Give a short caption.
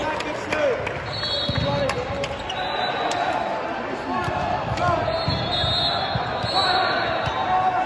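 Indoor volleyball game in a reverberant sports hall: unintelligible calls and chatter from players and spectators, with short high squeaks of sneakers on the court and sharp thuds of the volleyball being bounced and hit.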